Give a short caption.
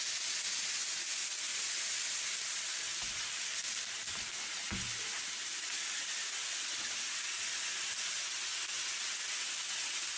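Red-hot metal balls sizzling and hissing as they sear into the flesh of a cut watermelon, steaming its juice.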